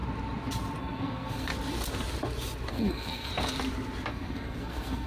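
Light handling noises as a phone is moved about: a few scattered soft clicks and taps over a faint steady hum, with one brief short sound about three seconds in.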